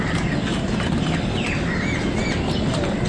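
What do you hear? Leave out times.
House crows pecking at food in a plastic bowl, a scatter of sharp beak clicks over a steady low background rumble.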